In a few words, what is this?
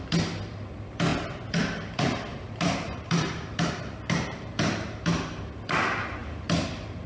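rolling pin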